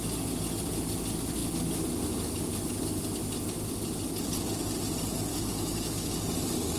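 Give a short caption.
Tractor-driven wheat thresher running steadily: the tractor engine's hum together with the threshing machinery and a hiss of chaff.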